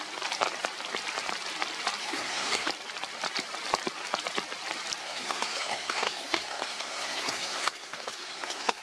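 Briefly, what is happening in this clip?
Steady rain, a dense patter of drops hitting surfaces.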